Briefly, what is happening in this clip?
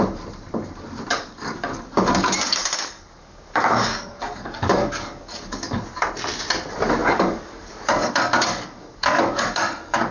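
The plastic chassis and parts of an HP LaserJet 6P being pried at with a screwdriver and pulled apart by hand: an irregular run of clicks, knocks and rattles of hard plastic and loose metal parts, with short scraping rubs.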